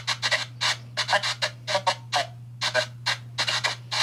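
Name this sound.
spirit box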